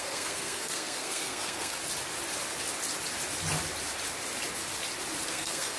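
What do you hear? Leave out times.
Steady rain: a dense, even hiss of falling drops with fine ticks through it, and a few louder single thuds.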